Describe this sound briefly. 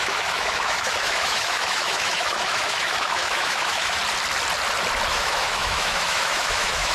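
Steady rush of flowing water, even and unbroken throughout.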